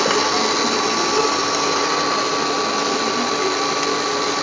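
Soft, steady sizzle of cumin seeds and dried red chillies frying in hot mustard oil in a pressure cooker, over a steady faint hum.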